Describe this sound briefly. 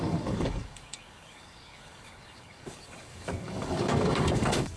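A camper van's sliding side door and van body clunking and rattling as someone climbs in through the side doorway.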